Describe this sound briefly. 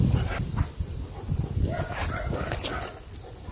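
Dogs chewing vegetables and moving about on a patio: faint, scattered crunches and clicks over a low rumble.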